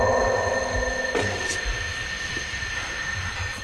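A quiet, tense soundtrack drone of steady high held tones over a low rumble. The echo of a shouted line fades at the start, and a voice softly says "please" near the end.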